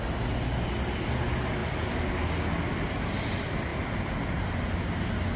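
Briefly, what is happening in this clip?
Steady city road traffic, cars and heavier vehicles passing.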